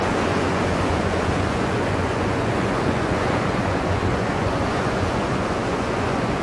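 Small ocean waves breaking and washing through shallow whitewater in a steady rush of surf.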